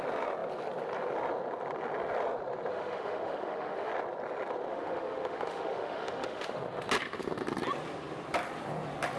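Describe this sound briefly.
Skateboard wheels rolling over asphalt in a steady rumble, broken several times by sharp clacks of the board's tail popping and the board landing.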